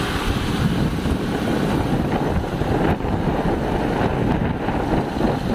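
Strong wind buffeting the microphone: a loud, continuous low rumble with gusty fluctuations.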